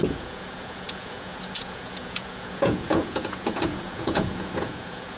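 Ratchet wrench and socket clicking and clinking on a rear strut's top-mount nut as it is snugged down: a few scattered clicks at first, then a busier run from about two and a half to four and a half seconds in.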